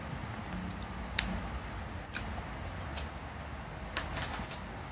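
A few faint, scattered clicks and taps as small objects are handled, over a low steady room hum.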